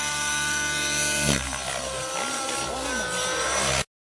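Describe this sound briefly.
GAUI NX7 radio-controlled helicopter in 3D flight: a loud, many-toned whine from its motor and rotor head that slides up and down in pitch as it manoeuvres.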